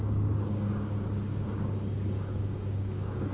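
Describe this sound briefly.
Steady low engine rumble: a constant hum with held low tones, without rising or falling.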